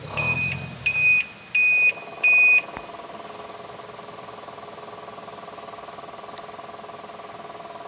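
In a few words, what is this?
car beeper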